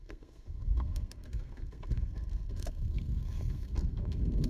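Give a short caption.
Mountain bike ridden down a dirt trail. Tyres rumble on the ground, the bike gives off scattered clicks and rattles, and wind buffets the microphone.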